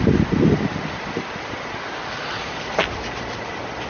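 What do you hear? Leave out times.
Slingshot with an arrow attachment handled and drawn.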